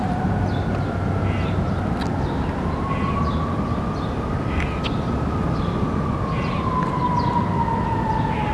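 A siren wailing slowly over a steady low background hum: its pitch falls, rises for a couple of seconds about halfway through, then falls again.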